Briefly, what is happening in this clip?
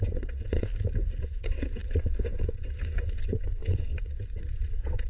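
Underwater sound through a camera housing: a steady low rumble of moving water with scattered clicks and knocks.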